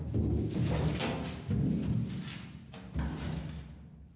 Méry-sur-Oise, France - Messing around abandonned stuff in a underground Quarry
Messing around abandonned stuff in a underground Quarry
On trouve toute sorte d'objets dans les carrières abandonnées d'Hennocque.
Un baril rouillé, des planches, des étagères...
Playing with somes rusty Oil drum and old props in a abandoned underground Quarry.
The floor is wet.
no objects were harmed in the making of this recording.
/zoom h4n intern xy mic